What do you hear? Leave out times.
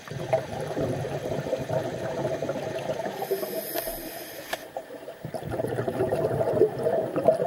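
Scuba diver breathing through a regulator underwater.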